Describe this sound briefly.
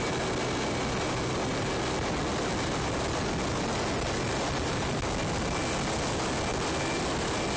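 Steady rush of wind and road noise from riding a motor scooter, with a faint engine whine underneath that slowly drifts in pitch.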